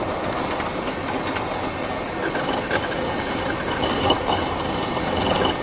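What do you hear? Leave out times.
Milling machine running an end mill through the side of an Acme-threaded metal bar, cutting away the thread: a steady machining noise with a thin, steady high tone from the spindle and a light rattle of the cut.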